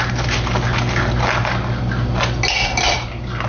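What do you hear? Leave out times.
Ice cubes clinking and clattering against each other and a glass, a long run of irregular sharp knocks over a steady low hum.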